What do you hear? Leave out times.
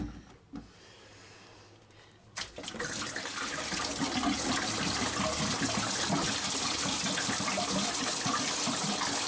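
Green engine coolant gushing in a steady stream from the pulled-off bottom hose of a marine diesel's heat exchanger into a plastic bucket.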